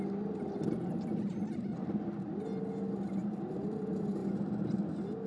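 Car driving in traffic, heard from inside: a steady hum with a tone that rises and falls every second or so.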